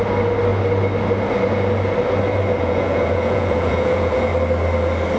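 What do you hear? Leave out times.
An NYC Subway pump work train approaching through the tunnel into the station, with a steady low drone from its lead unit.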